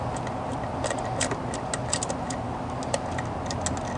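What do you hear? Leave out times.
Light clicks and clinks of hands and a tool working on a replacement ignition distributor as its cap is taken off.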